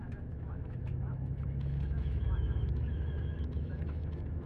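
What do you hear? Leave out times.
Passenger train running, heard from inside the carriage.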